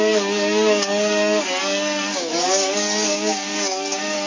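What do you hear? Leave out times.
Petrol brush cutter running at high speed and cutting tall grass, its engine pitch dipping briefly several times as it works into thick growth.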